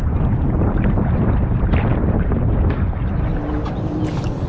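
Wind buffeting the microphone while a kayak is paddled on the water, with scattered small splashes and knocks. A faint steady hum comes in about three and a half seconds in.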